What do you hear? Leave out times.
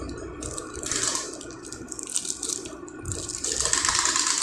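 Crinkling and rustling of a plastic gift wrapping as it is unwrapped by hand.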